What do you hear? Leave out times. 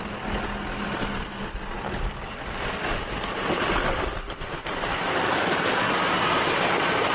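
Farm tractors driving past on a wet road.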